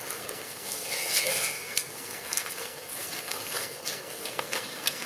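Dry and green leaves rustling and crackling irregularly as a baby macaque handles them on the ground, loudest about a second in. A thin steady high whine comes and goes a couple of times in the background.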